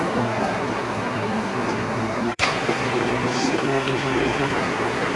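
Steady low mechanical hum with a brief dropout about two and a half seconds in.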